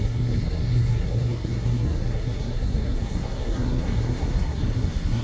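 Steady low rumble and hum of a large indoor bus-terminal concourse, with no single sound standing out.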